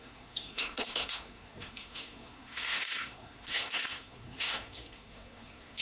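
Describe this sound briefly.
Chopsticks clicking and scraping against a rice bowl as a child picks up rice, in a string of short, irregular clinks.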